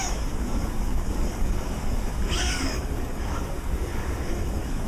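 Kitten meowing: short meows that rise and fall in pitch, one right at the start, another about two and a half seconds in, and a third starting at the very end.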